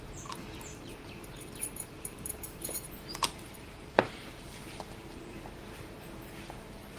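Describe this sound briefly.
Scattered light clicks and taps from handling glass ink bottles and a dropper over a work surface, with metal bangles clinking on the wrist.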